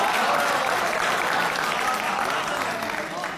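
Audience applauding, with scattered voices calling out; the applause dies away toward the end.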